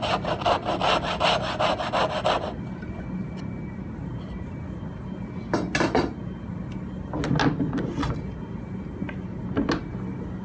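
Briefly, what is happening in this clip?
Coping saw cutting out the waste between dovetail kerfs in a hardwood board, with fast short strokes.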